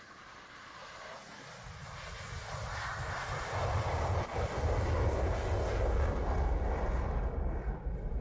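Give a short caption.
The single turbofan of an F-35A Lightning II taking off and climbing out.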